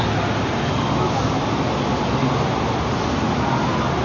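Indistinct murmur of a standing congregation over a steady low background hum; no instrument is playing.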